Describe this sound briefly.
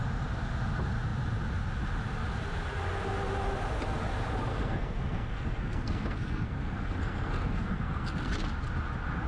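Steady wind rumble on a bicycle-mounted camera's microphone while riding, mixed with road and tyre noise, with a few faint ticks.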